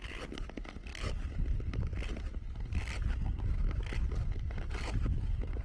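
Nordic touring skate blades scraping and gliding over lake ice: a rhythmic hiss of skating strokes, about one a second, over a low rumble.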